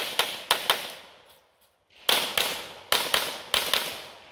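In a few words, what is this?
pistol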